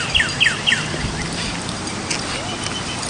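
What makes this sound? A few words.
animal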